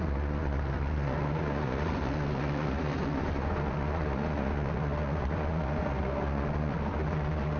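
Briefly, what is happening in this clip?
Sherp ATV's diesel engine running loud and steady, heard from inside its cab, its pitch rising and falling as it is revved.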